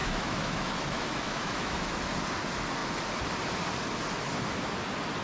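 Floodwater of a swollen river rushing past in a steady, even roar, the river running high after rain and snowmelt. A brief low thump near the end.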